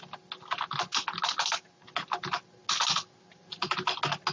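Computer keyboard being typed on, a web address keyed in as quick runs of keystrokes with short pauses between them.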